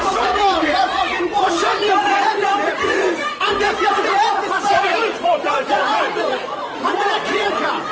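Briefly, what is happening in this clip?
Several people talking over one another at once, a loud, continuous jumble of overlapping voices.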